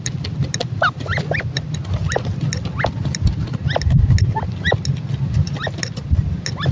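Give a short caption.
Young grey francolins giving many short, high peeping chirps, scattered throughout, over a steady low hum.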